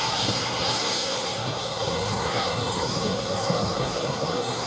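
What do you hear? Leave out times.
A Eurofighter Typhoon's twin EJ200 turbofan engines running at taxi power as the jet turns onto the runway: a steady jet whine with a high tone and a lower one, swelling and easing slightly.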